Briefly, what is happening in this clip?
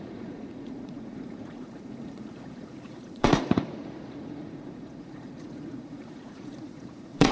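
Aerial firework shells bursting.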